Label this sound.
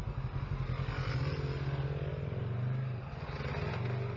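UTV engine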